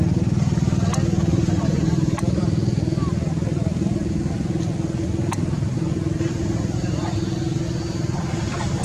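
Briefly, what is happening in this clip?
Steady low rumble of a running motor, growing louder through the clip.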